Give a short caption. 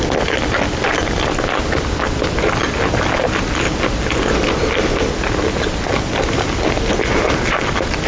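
Close-miked chewing of a large mouthful of pork-belly-wrapped rice ball (nikumaki onigiri): a steady run of short mouth clicks as the bite is chewed.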